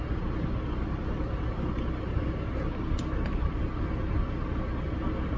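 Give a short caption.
A vehicle engine idling steadily, a low rumble with a few brief louder low bumps.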